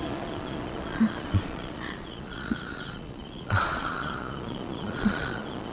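Crickets chirping in a steady, even rhythm, with a few short, soft thuds spaced through it.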